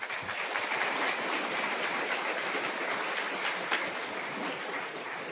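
Audience applauding. The clapping starts suddenly, holds steady, then thins out near the end.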